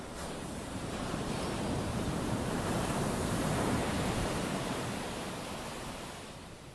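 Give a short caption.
Small waves breaking and washing up a sandy beach.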